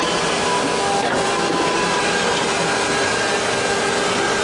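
Steady hum of factory machinery, with a few faint steady tones over a noisy hiss, and one sharp metallic knock about a second in.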